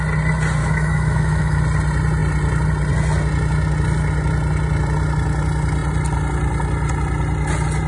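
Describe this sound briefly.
An engine running steadily with a deep, even hum; its tone shifts slightly now and then.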